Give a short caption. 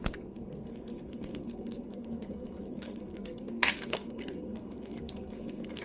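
Clear plastic blister pack of a microSD card being bent and pried open by fingers, with no tool: light crinkling and scattered small clicks.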